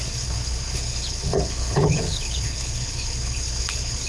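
Steady high buzzing of an insect chorus, crickets, over a low steady hum. About a second and a half and two seconds in come two short low sounds that fall in pitch, and a sharp click sounds near the end.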